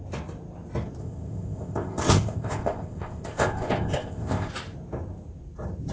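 Irregular clicks and light metal knocks from hand-tool work at the back of a gas range's sheet-metal cabinet, a few of them ringing briefly; the loudest come about two and a half seconds in.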